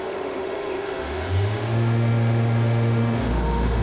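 A CNC router spindle spins up a 6-inch orbital sanding disc. A rising whine about a second in levels off into a steady hum. About three and a half seconds in, a louder, deeper steady rumble and hiss joins in.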